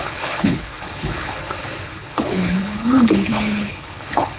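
Wooden spatula stirring and scraping a simmering chicken curry in a non-stick kadhai, with a few soft knocks of the spatula against the pan and a brief low hum around the middle.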